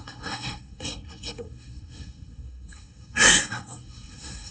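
A woman gasping and breathing hard, with one loud, sharp breath about three and a half seconds in.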